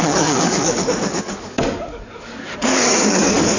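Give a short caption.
Theatre audience laughing and applauding in two waves.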